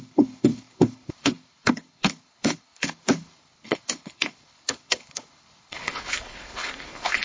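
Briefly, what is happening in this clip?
Fingers tapping on a thin sheet of frozen sea ice, about twenty hollow knocks, each with a short low ring.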